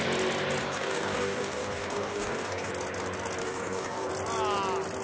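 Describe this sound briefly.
1974 Nissan Skyline drag car's engine.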